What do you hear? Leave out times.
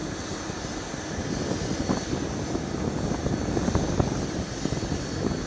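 Helicopter running: a steady low rumble with uneven low thumps and a thin, steady high whine.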